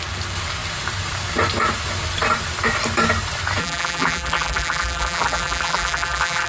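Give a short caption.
Chopped garlic frying in hot mustard oil with cumin and fenugreek seeds in a kadhai, sizzling steadily as it is stirred, with scattered sharp knocks and scrapes against the pan.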